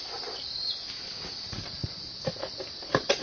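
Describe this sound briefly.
Digging tool striking and scraping into stony soil at irregular intervals.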